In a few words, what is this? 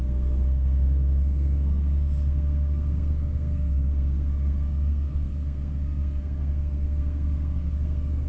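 bus engine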